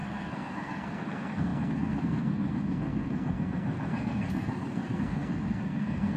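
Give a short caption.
Freight cars of a CSX train rolling past.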